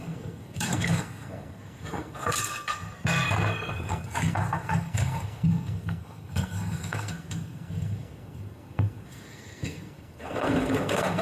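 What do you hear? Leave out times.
Irregular metallic clinks, taps and knocks of a screwdriver and screws against the sheet-steel chassis and circuit board of a variable frequency drive being taken apart.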